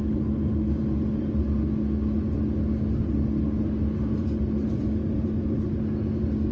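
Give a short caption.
London Underground S Stock train running at a steady speed, heard from inside the carriage: a continuous rumble from the wheels on the rails with a steady low hum.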